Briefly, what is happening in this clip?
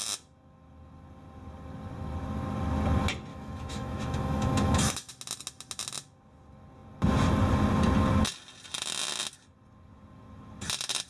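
MIG welder tack-welding a sheet-steel patch panel.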